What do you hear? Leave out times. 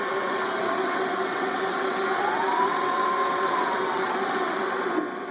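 Tsugami CNC machine running through its cycle, with a steady motor hum and tone.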